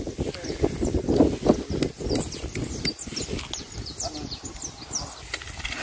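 Irregular footsteps and rustling on grass as a pair of oxen is walked along, with small birds chirping in quick falling notes in the background.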